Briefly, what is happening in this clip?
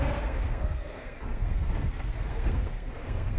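Wind rushing over a moving camera's microphone at riding speed, over the rumble of mountain-bike tyres on a hard-packed dirt trail.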